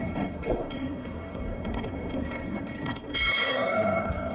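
A sudden bell-like ring about three and a half seconds in: one strike with several steady tones that fade away over about a second. A low steady hum and a few soft knocks lie underneath.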